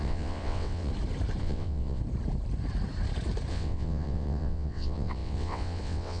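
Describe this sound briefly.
Strong wind buffeting the microphone: a loud, uneven, gusting rumble.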